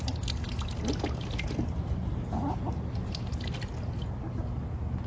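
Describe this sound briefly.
Ducks and chickens feeding on spent grain: many short pecking and dabbling clicks as bills and beaks work at the grain and tub, with a few brief soft calls from the flock.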